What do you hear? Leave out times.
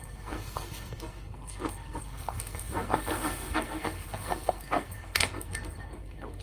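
A Pomeranian and a beagle eating dry kibble from bowls: irregular crunching, with sharp clicks of kibble and snouts against the bowls scattered throughout.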